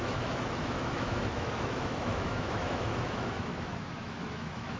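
Steady rumble and rush of a metro train running, heard from inside the passenger car.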